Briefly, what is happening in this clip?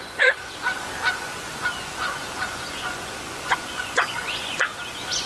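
Wild turkey gobbling.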